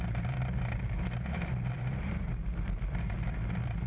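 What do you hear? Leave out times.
ATV engine running, heard close from the quad that carries the camera: a steady deep note whose pitch steps up and down as the throttle changes on a slow crawl.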